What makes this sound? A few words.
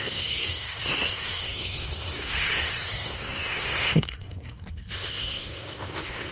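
spray can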